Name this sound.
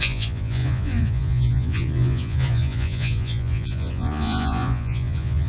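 cow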